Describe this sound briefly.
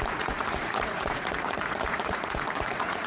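An audience applauding: many hands clapping continuously.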